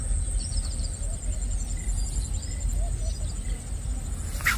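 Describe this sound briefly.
Wind rumbling on the microphone, with scattered bird chirps and a steady high-pitched insect buzz.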